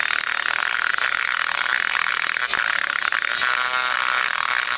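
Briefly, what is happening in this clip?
High-speed rotary tool with a double-cut carbide burr grinding out a transfer port in a Yamaha Blaster two-stroke cylinder: a steady motor whine with the bit's grinding against the metal, its pitch wavering slightly as the bit is worked.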